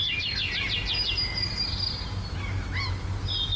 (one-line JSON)
{"title": "texel, duinen, in the forest", "date": "2009-07-05 12:09:00", "description": "morning time in a small forest - dense atmosphere with high wind whispers and several bird sounds including seagulls\nsoundmap international: social ambiences/ listen to the people in & outdoor topographic field recordings", "latitude": "53.08", "longitude": "4.76", "altitude": "7", "timezone": "Europe/Berlin"}